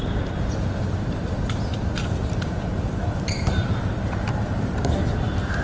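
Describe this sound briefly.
Outdoor background noise, a steady low rumble with faint voices, and a football being kicked.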